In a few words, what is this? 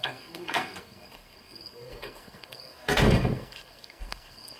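cricket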